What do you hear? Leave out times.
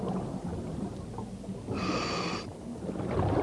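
Scuba diver breathing through a regulator.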